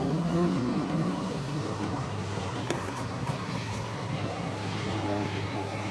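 A motor vehicle's engine running nearby, a steady low hum that slowly fades, over general street noise with a few faint clicks.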